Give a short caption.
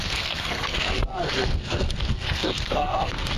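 Kayak being paddled through shallow water, the paddle blades splashing and water washing around the hull, under steady wind noise on the microphone. Brief faint voices come through in places.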